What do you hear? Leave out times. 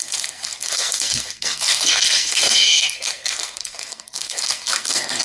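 Foil wrapper of a Pokémon TCG Silver Tempest booster pack crinkling and tearing irregularly as it is ripped open by hand.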